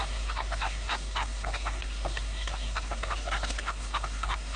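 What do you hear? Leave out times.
Red-legged partridges calling.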